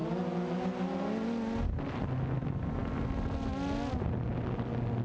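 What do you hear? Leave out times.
Drone's electric motors and propellers whining, the pitch repeatedly rising and falling as the throttle changes, over a steady rush of wind.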